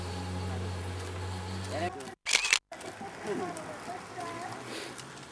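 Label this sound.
motorcycle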